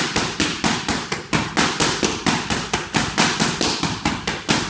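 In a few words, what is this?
boxing pads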